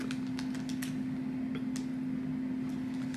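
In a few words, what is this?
fabric rustling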